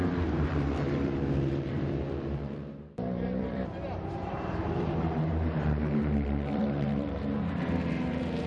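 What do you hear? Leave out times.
Single-cylinder four-stroke Suzuki 450 race bike engine running and being revved in the paddock, heard in several short joined clips.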